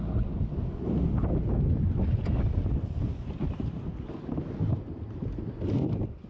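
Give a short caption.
Outboard motor of an inflatable boat running steadily under way, with wind buffeting the microphone and the hull slapping the water.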